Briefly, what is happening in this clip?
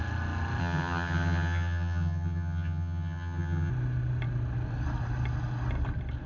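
MG KY Special's engine running under way, heard from a camera mounted on the open car.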